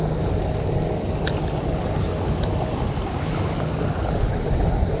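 Steady low rumble of wind buffeting the microphone, with a couple of faint clicks a second or two apart.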